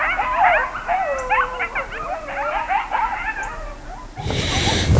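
Several canines yipping and howling together, many short high calls rising and falling over one another with a longer falling howl among them. About four seconds in, the calls give way to a louder rushing noise with a low rumble.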